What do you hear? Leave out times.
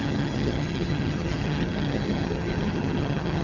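Freight cars of a passing CSX freight train rolling by close to the track: steel wheels running on the rails, a steady rolling noise with no breaks.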